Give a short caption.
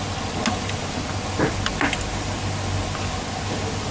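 Leopard gecko chewing a mealworm.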